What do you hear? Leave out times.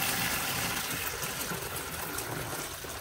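Liquid humic acid solution poured from a plastic mixing container into a storage container.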